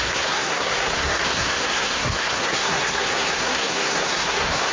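Water of a small stream running steadily between snow banks.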